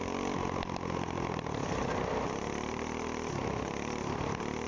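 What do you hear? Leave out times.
Racing go-kart's box-stock engine heard from the driver's helmet, running hard and rising in pitch along each straight.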